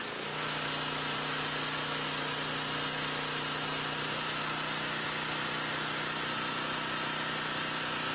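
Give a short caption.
Generac 4000XL portable generator's engine running.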